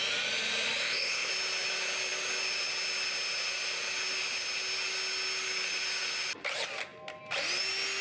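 Electric drill boring a small pilot hole through metal with a metal-drilling bit. The motor whine rises as it spins up over about a second and then runs steadily. It stops briefly about two-thirds of the way through, then spins up again.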